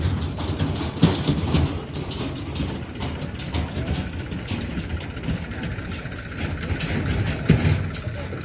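Diesel engines of a farm tractor and a JCB backhoe loader idling: a steady low rumble with rattling, and two louder knocks, about a second in and again late on.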